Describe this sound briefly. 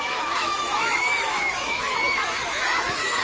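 A large crowd of children shouting and cheering all at once, many high voices overlapping in a steady din.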